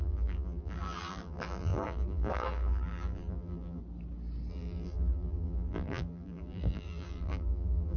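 Marker scratching on paper in a test booklet, with a few sharp taps on the table, over a steady low room hum.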